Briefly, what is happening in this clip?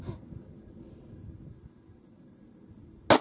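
.44 Magnum revolver firing sabotted 55-grain .22-calibre bullets.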